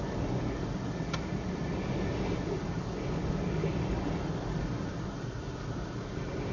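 Storm wind blowing hard against the microphone as a steady low rumble, with waves breaking and spray washing over rocks. A brief click comes about a second in.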